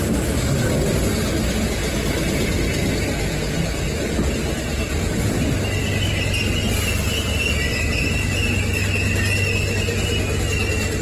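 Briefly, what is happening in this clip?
Merseyrail electric train moving along an underground station platform.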